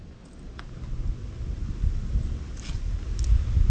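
Wind buffeting the microphone, a low rumble that grows louder toward the end, with a few faint ticks.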